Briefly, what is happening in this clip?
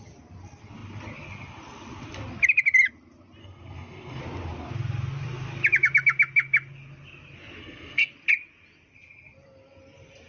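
Yellow-vented bulbul calling.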